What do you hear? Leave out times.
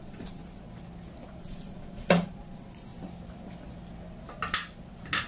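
Metal spoons and forks clinking against plates and bowls while eating: about six short sharp clinks.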